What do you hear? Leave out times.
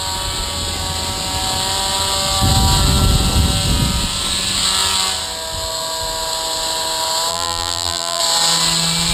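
Electric motor and propeller of an RC paramotor pilot whining in flight, its pitch stepping up and down with the throttle.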